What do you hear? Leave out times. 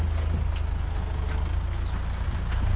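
Rough-terrain forklift's engine running as it carries a wrecked sedan on its forks.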